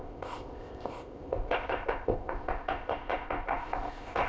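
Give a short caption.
Chef's knife finely chopping hard-boiled egg whites on a plastic cutting board.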